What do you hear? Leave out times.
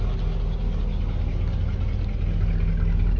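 GM 427 big-block V8 engine of a 1979 GMC 6000 Blue Bird school bus running steadily, heard from inside the bus.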